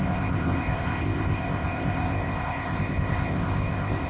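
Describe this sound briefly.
Canadian National freight train with diesel locomotives moving slowly past, a steady drone of engines and wheels on the rails.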